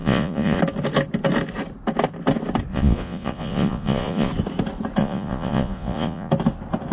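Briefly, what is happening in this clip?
Irregular clicks and small metallic rattles of hand work on the airbag control module under the seat: its 10 mm nuts coming off and the module lifting off its mounting studs.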